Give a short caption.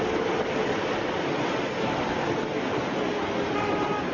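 Steady, loud rush of heavy rain, with a few faint held tones over it.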